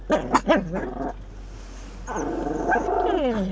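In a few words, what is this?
dog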